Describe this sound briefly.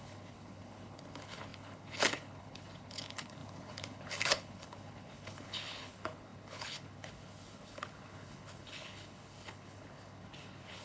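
Stiff card and paper pop-up pieces of a pop-up book being handled: scattered rustles and short sharp snaps of card as flaps are lifted and pages moved.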